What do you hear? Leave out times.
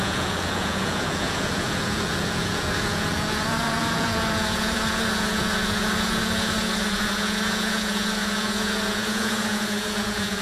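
DJI F450 quadcopter's electric motors and propellers droning, as picked up by a camera mounted on its frame.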